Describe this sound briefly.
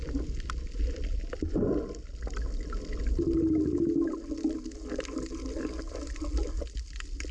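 Muffled underwater water noise from a camera held underwater: a steady low rumble with swells of gurgling now and then and scattered small clicks.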